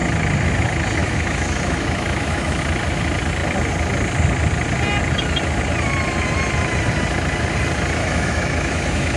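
Off-road 4x4's engine running at low revs under a steady, even outdoor noise, with no sudden events.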